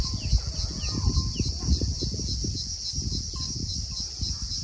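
Chickens or chicks cheeping a few times in the first two seconds, over a steady, evenly pulsing high buzz and irregular low thumps.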